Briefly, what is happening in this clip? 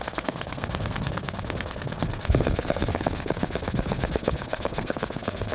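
Pump inflating an inflatable boat.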